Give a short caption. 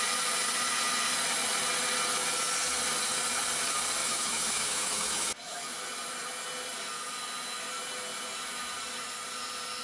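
Band saw running and cutting through a plastic cutting board: a steady saw noise with a fixed motor tone.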